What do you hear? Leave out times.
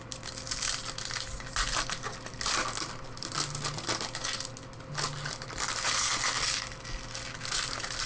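Foil wrappers of Topps Chrome baseball card packs being torn open and crinkled by hand, pack after pack, in repeated spells of crinkling and tearing.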